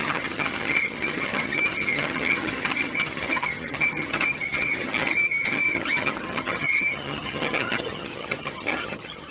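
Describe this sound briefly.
Choshi Electric Railway 3001/3501 train running along the line, heard from inside the driver's cab and sped up fourfold. Quick, dense clicking of the wheels over rail joints rides on the steady running noise.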